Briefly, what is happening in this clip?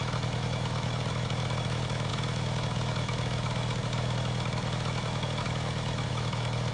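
Powered paraglider trike's engine and propeller idling steadily.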